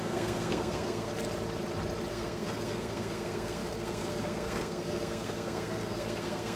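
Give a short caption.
A motorboat's engine running at a steady pitch, heard from on board, with the rush of water and wind as the boat moves.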